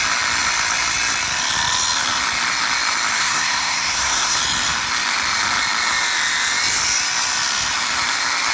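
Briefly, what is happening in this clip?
Angle grinder cutting through a rusty steel H-beam: a loud steady grinding with a high whine that dips in pitch a few times as the disc bites harder under load.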